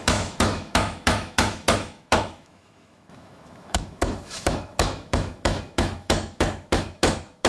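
A hammer driving plasterboard nails through plasterboard into timber studs: a run of sharp, even strikes about three a second, a pause of about a second and a half, then a second run of strikes that stops shortly before the end.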